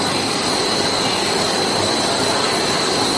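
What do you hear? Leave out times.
Steady machine drone of gym equipment, with a constant high-pitched whine over a hiss.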